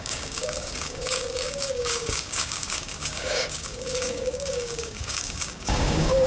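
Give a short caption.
Thin plastic bag crinkling softly as cucumber slices are worked out of it by hand.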